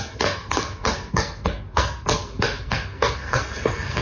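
Silicone pop-it fidget toy having its bubbles pressed one after another, each giving a sharp pop, about three to four pops a second, thinning out near the end.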